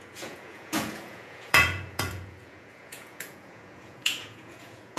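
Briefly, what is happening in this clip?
Eggs being cracked on the rim of a stainless steel bowl: a series of sharp taps and clinks at irregular intervals.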